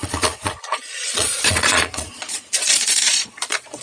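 Plastic housing of a Scarlett SC 042 hand mixer being pried apart by hand: plastic creaking and rubbing, with sharp clicks as the snap latches let go, loudest about two and three seconds in.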